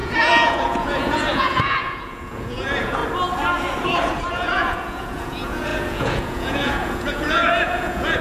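Voices calling out across an open football pitch during play, over a steady low rumble, with one sharp knock a little over one and a half seconds in.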